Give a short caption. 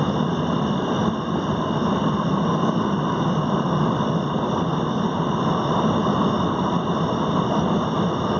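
A steady low mechanical hum, like a running engine or motor.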